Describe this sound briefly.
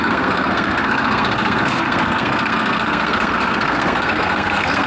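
A small engine running steadily with a fast, even chugging that does not change in pace or loudness.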